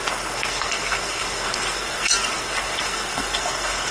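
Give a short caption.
Chopsticks clicking against a ceramic rice bowl and soft eating sounds, a scatter of small ticks.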